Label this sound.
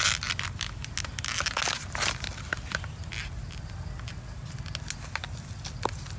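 plastic bag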